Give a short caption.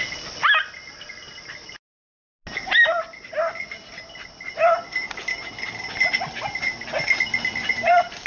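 A pack of beagles baying and yelping on a rabbit's scent, many short, overlapping calls.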